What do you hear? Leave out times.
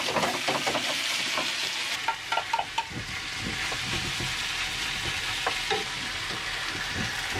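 Fish fillets sizzling as they sear in oil in a frying pan.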